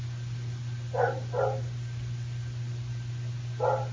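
A dog barking faintly three times, two quick barks about a second in and one near the end, over a steady low hum.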